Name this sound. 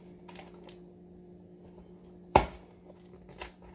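cardboard box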